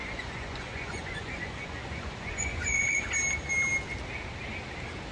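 Birds calling: faint scattered chirps throughout, then a run of about four short, clear whistled notes at one steady pitch about two and a half seconds in, over a low outdoor ambience.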